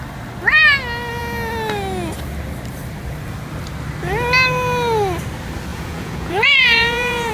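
A tabby-and-white domestic cat giving three long, drawn-out complaining meows, each rising then sliding down in pitch, as someone threatens to sit on him to take his spot. A sudden loud sound comes right at the very end.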